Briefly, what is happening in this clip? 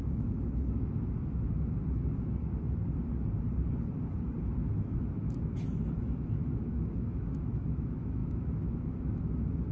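Steady low rumble of cabin noise aboard a Boeing 737 MAX-9 on final approach: airflow and engines heard from a window seat behind the wing, with the flaps extended.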